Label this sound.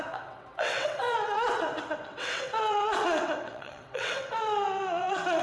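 crying woman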